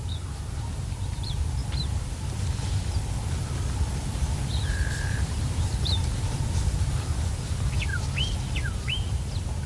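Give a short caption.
Wild birds calling.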